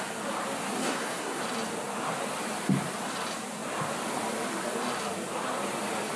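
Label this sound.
rowing machine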